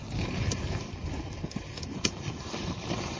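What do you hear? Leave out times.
Plastic hooks of an inner tent being clipped onto aluminium tent poles.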